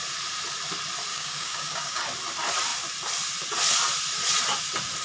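Spiced onion-tomato masala sizzling steadily in hot oil in a metal kadhai, being fried down until it releases its oil. From about one and a half seconds in, a steel spoon stirs it with repeated scraping strokes against the pan.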